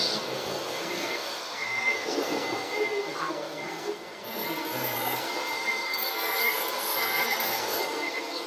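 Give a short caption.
Radio-controlled scale construction machines and trucks running: a steady mix of whining electric motors and gearboxes.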